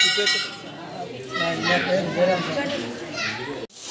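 Children's voices and people talking and calling over one another, with a bell ringing briefly in the first half-second. The sound cuts off abruptly just before the end.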